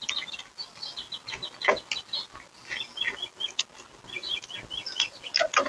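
Monk parakeet feeding at a seed tray: scattered sharp clicks and cracks of its beak working peanuts and seeds against the feeder, the loudest about two seconds in and several near the end. Faint short bird chirps come in runs between the clicks.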